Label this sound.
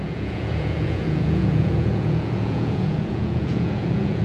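background rumble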